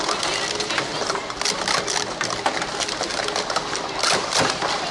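Plastic sport-stacking cups clattering as they are rapidly stacked up and brought down, a dense run of light clicks and knocks, with a louder clatter about four and a half seconds in.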